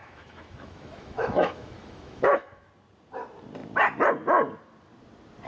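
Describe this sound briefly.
White long-haired dog giving about ten short single barks, irregularly spaced.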